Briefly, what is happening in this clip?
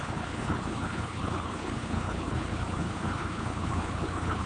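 Large wire-guarded exhaust fan running steadily with a constant hum and rush of air.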